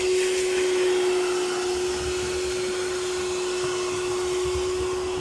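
Wet-and-dry canister vacuum cleaner running steadily while vacuuming a car's interior, its motor holding one steady whine over a hiss of rushing air.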